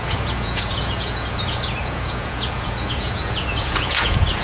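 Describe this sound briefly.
Small birds chirping over a steady low background hum.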